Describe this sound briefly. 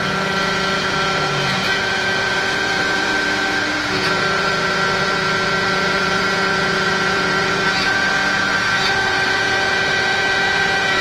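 CNC vertical milling machine cutting into a metal block with a small end mill: a steady spindle whine and hum.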